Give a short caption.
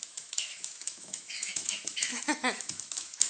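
Two small dogs wrestling on a hardwood floor: claws clicking and scrabbling on the wood throughout, with short dog vocal sounds.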